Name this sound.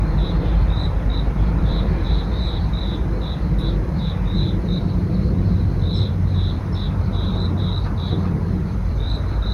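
cricket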